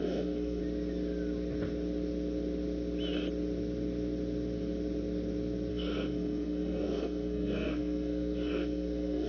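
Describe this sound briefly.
Steady electrical hum from a nest-box camera's audio line.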